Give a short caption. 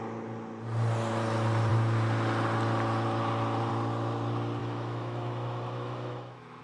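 Fiat 125p rally car's four-cylinder engine running hard through its gears, the pitch rising and falling as it drives by. It is heard over several short passes cut together, the engine sound changing abruptly between them.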